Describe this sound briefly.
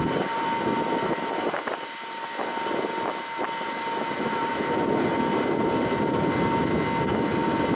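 Truck-mounted borewell drilling rig running: a steady loud machine noise with a hissing upper band and a steady whine, broken by a few sharp knocks.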